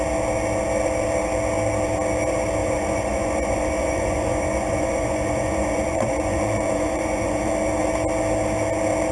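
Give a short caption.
Cessna 208B Grand Caravan's single Pratt & Whitney PT6A turboprop engine and propeller running steadily at low power while the aircraft taxis, heard inside the cockpit as an even hum of several held tones over a low rumble.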